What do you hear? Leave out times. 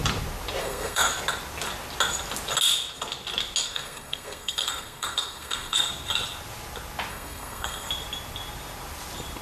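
Metal clinking and tapping as a wrist pin is pushed out of a two-stroke piston with a small socket.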